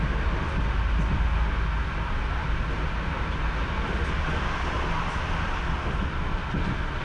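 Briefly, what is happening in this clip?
Electric passenger train running at speed, heard from inside the carriage: a steady low rumble with wheel-on-rail noise.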